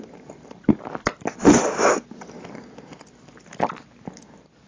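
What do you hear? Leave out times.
Close-miked eating of thick curry udon: repeated loud, short slurps of the noodles, with quieter stretches of wet chewing between.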